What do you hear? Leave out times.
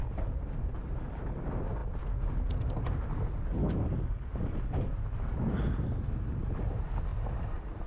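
A fat bike ridden fast over a snowy trail: steady wind buffeting the microphone over the rumble of the wide tyres.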